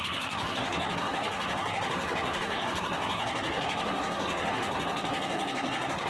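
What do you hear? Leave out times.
A steady engine-like hum running without a break, under a constant hiss.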